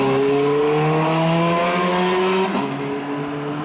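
Ferrari F430 Scuderia's 4.3-litre V8 accelerating hard away, its pitch climbing through the gears with quick upshifts just after the start and about two and three-quarter seconds in. It gets quieter after the second shift as the car pulls away.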